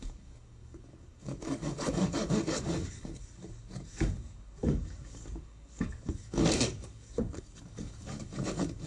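A saw cutting through a wooden dowel rod in short bursts of quick back-and-forth strokes, with pauses between the bursts.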